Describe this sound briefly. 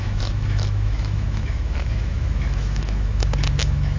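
Close-miked ASMR scratching and tapping on a Wenchang tower, a small pagoda ornament. A low rumble of handling comes first.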